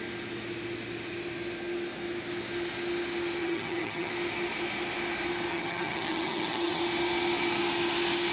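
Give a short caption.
KLM Airbus A330-300's jet engines during take-off: a steady whine and rumble that grows louder.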